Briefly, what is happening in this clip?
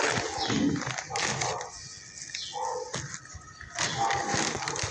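Dog sounds in a shelter kennel, low and irregular.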